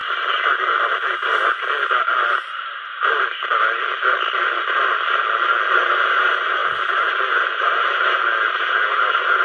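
Steady static hiss from the speaker of an AudioLine 27 MHz CB radio, heard with the squelch open on a channel where no station is coming through clearly. The hiss dips briefly about two seconds in, then comes back at the same level.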